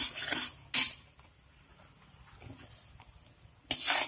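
Metal spoon stirring and scraping round a steel pan of simmering milk, curd and sugar. A sharp clink of spoon on pan comes about a second in, then a pause, then another brief stretch of scraping near the end.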